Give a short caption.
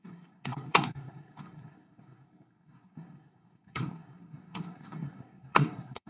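Typing on a computer keyboard: quick keystroke clicks in bursts.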